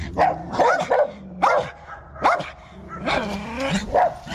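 A guard dog behind a hedge-lined fence barking repeatedly at a passing dog: about six sharp, yelping barks, one every half second to second.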